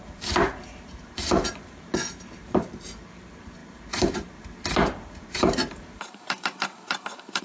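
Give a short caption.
Chef's knife slicing peeled garlic cloves on a wooden cutting board.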